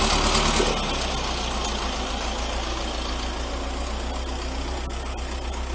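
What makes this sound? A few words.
vehicle engine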